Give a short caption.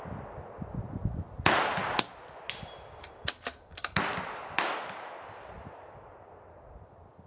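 Rimfire rifle fired in a string of shots at steel plate targets: many sharp cracks, with several louder ones that trail off in a long fading tail.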